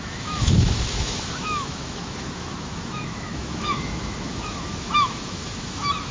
Binckhorst, L' Aia, Paesi Bassi - Bushes and seagulls singing
Bushes and seagulls having fun in the wind. No cars going by, and that is nice for this time. I used a Zoom H2n as recorder and microphone.
Nederland, European Union, 23 March 2013